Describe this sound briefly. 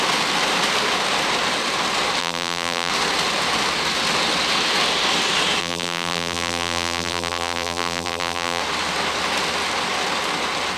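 Rain falling on a car's windshield, heard from inside the cabin as a steady hiss of drops.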